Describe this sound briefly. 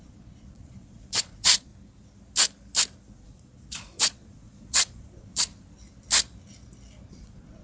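Aerosol spray-paint can fired in about twenty short hissing bursts, irregularly spaced.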